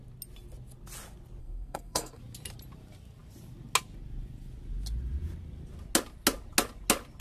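Sharp metal clinks and taps of hand tools on a TVS 50 moped's steel handlebar and control fittings as it is taken apart: a few scattered clinks, then a quick run of six taps, about three a second, near the end.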